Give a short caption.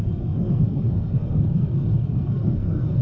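Steady low rumble of an airliner cabin in flight, from a Boeing 777-300ER's engines and airflow, holding an even level.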